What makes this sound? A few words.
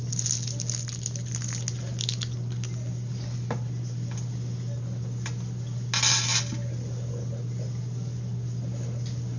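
candy wrapper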